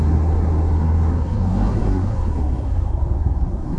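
Motorcycle engine running under steady throttle, heard from the rider's seat. About halfway through, the engine note briefly rises and falls, then turns uneven for a moment before settling back to a steady note near the end.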